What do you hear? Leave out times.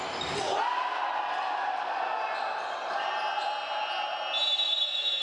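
Basketball bouncing and dribbling on a wooden gym floor during play, mixed with players' voices calling out, all echoing in a large hall.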